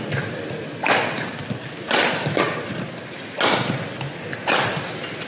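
Badminton rackets striking a shuttlecock back and forth in a rally: five sharp smacks about a second apart, with a few fainter knocks between them.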